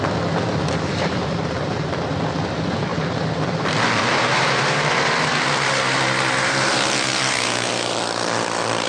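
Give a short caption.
Junior dragster's single-cylinder engine idling steadily.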